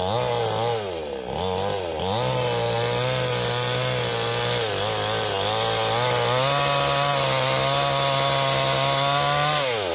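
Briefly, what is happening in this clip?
New Paxton two-stroke chainsaw cutting into a tree trunk at full throttle. The engine pitch sags and recovers again and again as the chain bites into the wood.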